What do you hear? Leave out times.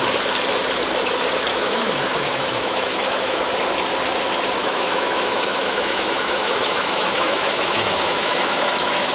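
Water falling as a curtain of thin streams from a round Corten steel fountain ring into the pond below: a steady splashing patter, with a faint steady hum underneath.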